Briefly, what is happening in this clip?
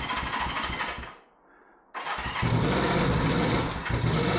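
1970 Honda CB350's parallel-twin engine turned over by its electric starter in an even pulsing rhythm.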